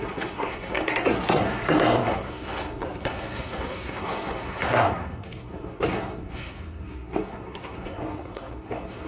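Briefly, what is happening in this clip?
Cardboard packaging being handled: irregular scrapes, rustles and knocks as a box is slid out of its sleeve and opened.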